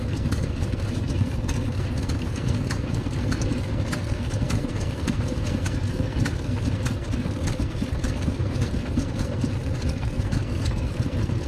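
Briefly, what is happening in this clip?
Kubota L12 tractor's Hatz E90L single-cylinder air-cooled diesel engine idling steadily.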